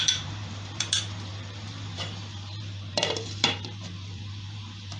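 A few sharp clinks of kitchenware against a metal cooking pan, the loudest pair about three seconds in as a glass pot lid is set down on it. A steady low hum runs beneath.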